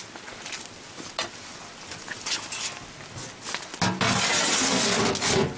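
A flat aluminium lid scraped and clattered onto the rim of a large aluminium cooking pot about three and a half seconds in, lasting about a second and a half. Faint scattered ticks come before it.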